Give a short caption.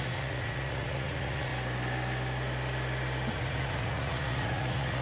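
LS MT125 compact tractor's 25-horsepower diesel engine running steadily as the tractor drives its loader grapple into a brush pile.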